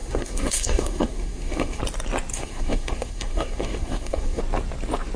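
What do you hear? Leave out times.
Close-miked chewing and crunching of marinated prawns, with crackling of the shells as they are pulled apart by hand. Sharp cracks come at irregular moments, several of them in quick clusters.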